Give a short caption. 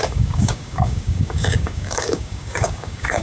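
Fallow deer chewing carrot chunks.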